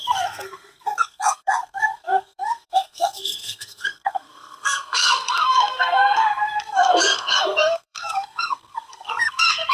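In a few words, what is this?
puppy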